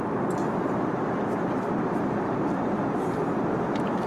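Steady roar of an airliner cabin in flight: jet engine and airflow noise, even and unbroken, with a few faint clicks.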